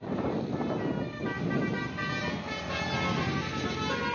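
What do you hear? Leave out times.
Indonesian tour buses' 'telolet' multi-tone horns playing short rhythmic tunes.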